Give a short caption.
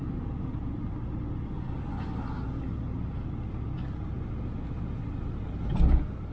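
Ram Promaster van driving slowly, heard from inside the cabin: a steady low rumble of engine and tyres on the road.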